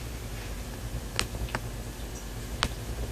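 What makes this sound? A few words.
clicks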